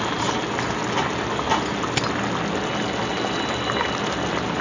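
Thin tamarind gravy of okra and mutton simmering in an aluminium pot on a stove: a steady faint bubbling with many small scattered pops.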